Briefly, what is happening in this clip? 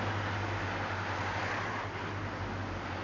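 Road traffic on a city street.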